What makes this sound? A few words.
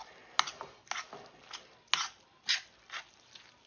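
stirring spoon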